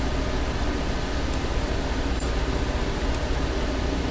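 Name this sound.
computer mouse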